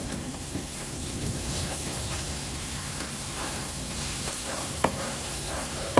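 Chicken and beef sizzling steadily on a charcoal grill's grate, with a few sharp clicks of metal tongs against the grate as the pieces are turned, most of them near the end.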